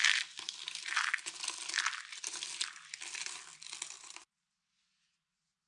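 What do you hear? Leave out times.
Dry soap crunching and crackling as hands crush rolled soap curls and squeeze handfuls of dry soap flakes.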